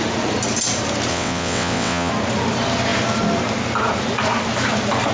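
Metal tongs clinking against a stainless steel tray of tteokgalbi patties: a sharp clink about half a second in, then a few softer clicks near the end, over a low steady background hum.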